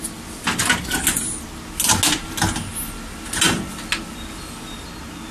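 A run of sharp clicks and clacks from hand tools and wires being handled, most likely wire cutters snipping a crimped terminal off a wire. The loudest clicks come a little under two and a half seconds in and about three and a half seconds in.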